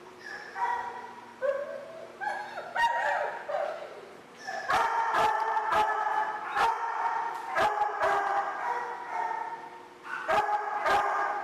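Dogs barking and yipping in play, densest and loudest from about four and a half seconds in until about thirteen.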